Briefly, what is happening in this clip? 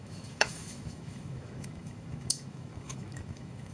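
Small carving knife slicing into a wooden figure: a few short, sharp snips and clicks as the blade cuts and frees small chips.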